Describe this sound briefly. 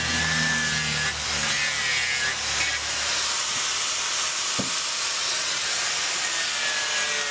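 Electric angle grinder running continuously, its disc grinding and shaping a monkeypod wood tiki carving. The motor's whine wavers up and down in pitch as the disc bites into the wood and eases off.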